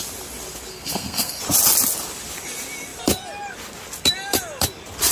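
Metal tent hardware clanking as an inner tent is fitted inside a shelter: one loud, sharp clank a little under three and a half seconds in, then three more in quick succession, each with a brief ringing tone. A soft rustle of fabric or gravel comes about one and a half seconds in.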